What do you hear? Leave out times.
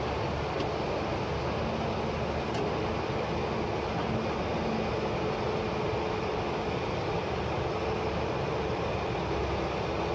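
Caterpillar hydraulic excavator's diesel engine running steadily over the rush of river water, with a few sharp knocks as the bucket works the load into the dump truck.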